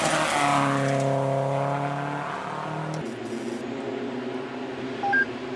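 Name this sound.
rally car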